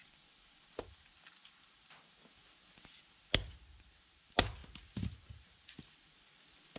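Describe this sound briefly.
Pieces of firewood knocking together: about half a dozen sharp wooden knocks at uneven intervals, with shuffling handling noise between them.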